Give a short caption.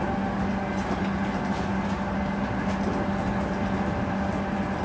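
Steady hum of onboard equipment over a constant rushing noise inside a JR Central 211 series 5000-subseries electric train car, its pitch unchanging throughout.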